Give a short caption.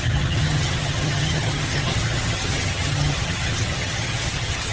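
Steady rain falling on puddles and wet grass, an even hiss of drops hitting water.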